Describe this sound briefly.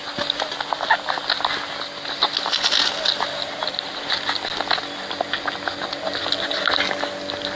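Puppies suckling at a mother dog's teats.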